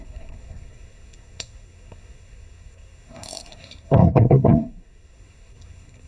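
Wrenches clanking against a lock-on tire air chuck and its brass barbed fitting while the fitting is tightened: a few light clicks, a brief scrape, then a quick run of loud metal clanks a little over three and a half seconds in.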